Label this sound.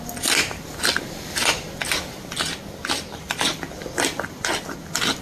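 stock cube wrapper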